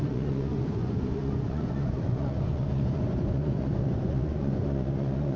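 Steady cabin noise of an airliner in flight, an even low-pitched rumble heard from inside the passenger cabin.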